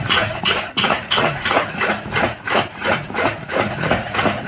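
Wire whisk beating a thick semolina cake batter in a stainless steel bowl, clinking against the bowl in an even rhythm of about three strokes a second, mixing in the baking powder.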